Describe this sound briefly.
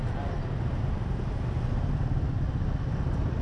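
Motorcycle engine running steadily under way, with road and wind rush from riding through traffic.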